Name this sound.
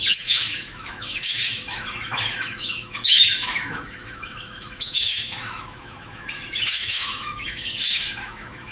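budgerigar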